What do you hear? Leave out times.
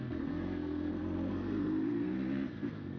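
Husqvarna FC350 dirt bike's single-cylinder four-stroke engine running under throttle, rising and falling in pitch.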